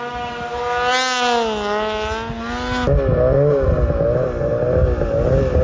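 Snowmobile engine revving hard through deep powder, its pitch rising and then falling. About three seconds in it gives way to a snowmobile climbing a steep slope, its engine note held high and wavering.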